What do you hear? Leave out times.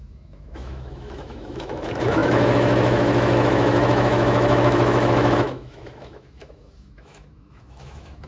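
Electric sewing machine stitching a seam through two pieces of cotton fabric.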